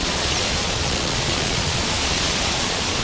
workum, slinkewei: bird sanctuary - the city, the country & me: reed swaying in the wind
the city, the country & me: june 24, 2015
Workum, Netherlands, 24 June 2015